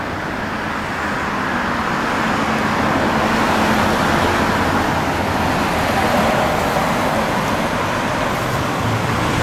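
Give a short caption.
Road traffic on a street.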